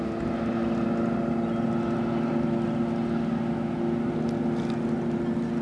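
A motor running at a steady, unchanging pitch: a constant droning whine.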